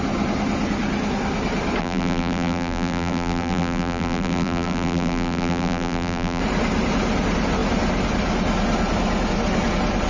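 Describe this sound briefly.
Boat's engine running with a steady, loud drone, heard from inside the wooden hull.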